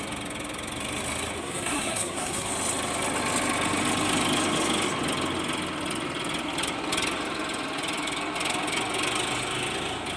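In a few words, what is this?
tractor engine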